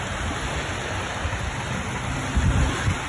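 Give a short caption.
Small waves washing onto a sandy beach, a steady hiss of surf.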